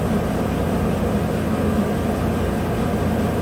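A 2015 GMC Sierra's 5.3-litre V8 idling with a steady hum.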